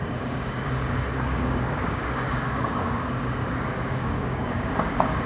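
Street traffic: cars running at low speed, with a steady low engine hum and road noise.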